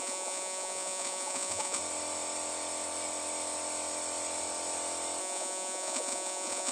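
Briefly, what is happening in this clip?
Toyota Yaris engine running at a steady speed during an engine flush: a constant mechanical drone with a high whine on top that does not change.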